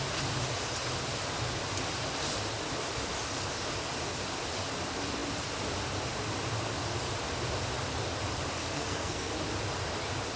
Recorded with Zoom H5. Placed just off a walking path.
There is a bird singing a few songs and some other animal making some 'wood knocking' type of sound.
Distant traffic, train and power plant sounds.